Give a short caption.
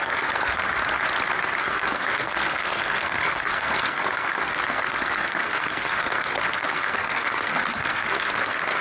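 Audience applauding steadily, many hands clapping together in a dense, unbroken patter.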